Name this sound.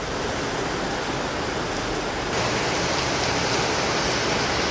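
rain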